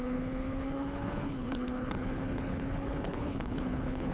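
Yamaha XJ6's 600 cc inline-four engine running steadily while riding, its pitch creeping up slightly and then holding level after a brief hitch about one and a half seconds in. Wind rush on the microphone runs underneath.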